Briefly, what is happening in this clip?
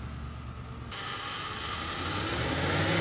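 Car engine running with a steady low hum.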